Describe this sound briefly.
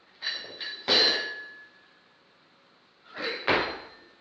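Loaded Olympic barbell with bumper plates clanging as it is dropped to the platform and snatched.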